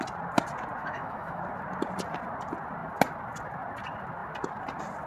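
Tennis balls struck by rackets during a doubles rally: two sharp pops about two and a half seconds apart, with fainter taps between, over steady background noise.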